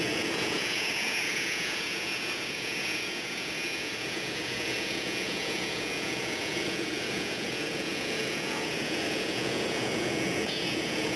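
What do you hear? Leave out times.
Steady running noise of woodworking shop machinery, with a few faint knocks.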